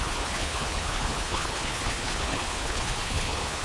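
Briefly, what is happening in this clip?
Steady rushing water noise: an even hiss that does not swell or break over the whole stretch.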